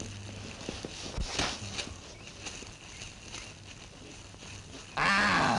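A few light knocks and one sharp thud about one and a half seconds in, then a loud, pitched bear-like roar starting about five seconds in.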